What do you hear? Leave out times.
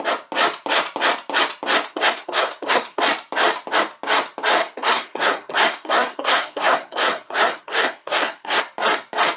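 Rapid hand strokes of a pointed tool scratching lines into a blackboard. A few slower strokes and a short pause come first.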